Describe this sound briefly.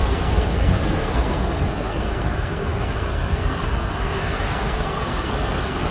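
Jet engines of an Airbus A321neo at takeoff power, a steady even noise as the airliner accelerates down the runway and lifts off.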